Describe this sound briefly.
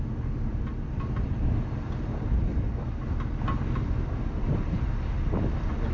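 Jeep Grand Cherokee running at low revs while crawling over rock and sand, with tyres crunching and occasional short knocks.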